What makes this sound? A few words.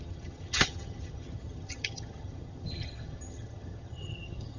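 bird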